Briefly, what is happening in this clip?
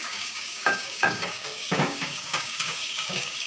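Kitchen sink tap running in a steady hiss while dishes and utensils knock and clink now and then.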